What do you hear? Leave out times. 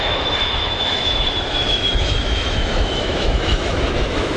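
Airplane coming in to land, its engines running loud.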